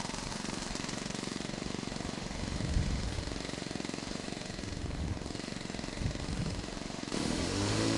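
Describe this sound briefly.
Radio-control aerobatic model airplane's engine running.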